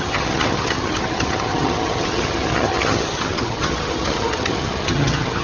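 Plastic fish bag crinkling and rustling as it is cut open with scissors, with scattered sharp snips and crackles over a faint steady hiss.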